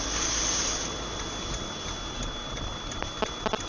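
Steady hiss of a dashcam's own microphone and cabin background, with a thin high whine held throughout. Near the end comes a run of sharp, irregular clicks, several a second.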